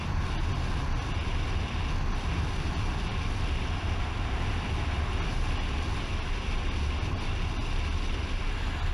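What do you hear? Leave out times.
A moving vehicle at steady speed.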